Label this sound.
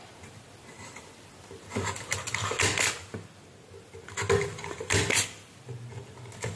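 desoldering pump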